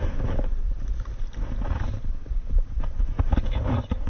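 Wind buffeting a chest-mounted camera's microphone, a heavy, uneven rumble, with short rustles and knocks as the wearer moves his arms and body.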